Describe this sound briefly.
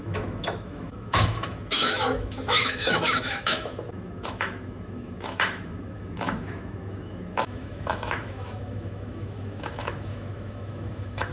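Kitchen prep: a knife tapping on a chopping board in quick runs, among scattered clinks and knocks of utensils and pots.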